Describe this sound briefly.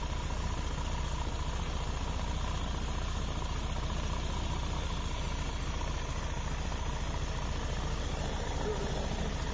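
Motorcycle engine idling steadily with its valve cover removed, the exposed rocker arms and valves working in the open cylinder head.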